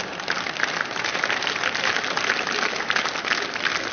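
Studio audience applauding a joke, many hands clapping at a steady level.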